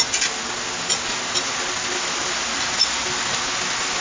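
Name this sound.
cutlery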